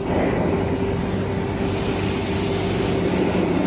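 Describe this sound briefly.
Complete automatic rice milling unit running: a steady machine hum with a constant tone, from its motors and blowers.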